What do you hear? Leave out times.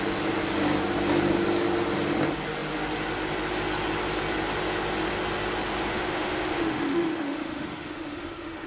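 Jigsaw mounted upside down under a homemade bench table, running steadily as a laminated particleboard strip is fed through its blade.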